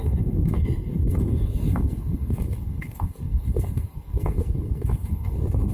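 Footsteps on a concrete pad, a faint tick about every half second, under a low rumble of wind on the microphone.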